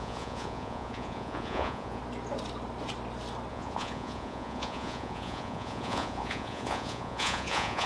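Wooden clunks and knocks as the hinged lid of an aquarium canopy is lifted open and handled, over a low steady hum. A cluster of louder knocks and rattles comes about two-thirds of the way through.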